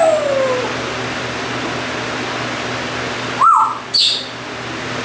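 Timneh African grey parrot calling: a drawn-out call that falls in pitch just after the start, then two short sharp calls around three and a half seconds in, the second a high whistle.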